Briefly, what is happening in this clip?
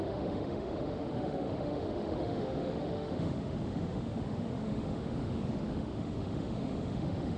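Steady rush of a shallow, rocky river running over rapids and stones, loud and close to the microphone.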